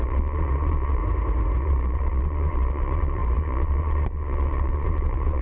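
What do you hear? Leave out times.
Wind buffeting the microphone of a handlebar-mounted GoPro on a moving road bicycle: a loud, steady rumble.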